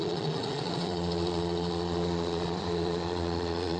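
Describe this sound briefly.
Loud, steady drone from a concert sound system, several held tones with no beat, heard through a phone recording in the hall.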